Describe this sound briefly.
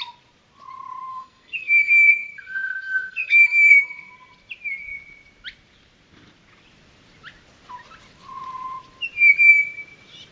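Recorded forest birdsong: quick sweeping notes and short clear whistles from several birds.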